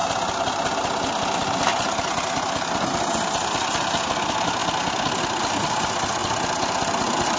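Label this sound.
tractor engine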